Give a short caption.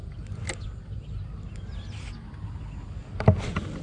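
Spinning reel and rod being handled, with small clicks as the reel is worked.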